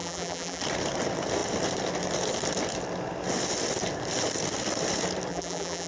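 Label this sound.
plastic bag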